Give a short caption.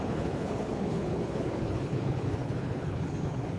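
Barcelona Metro train heard from inside the carriage.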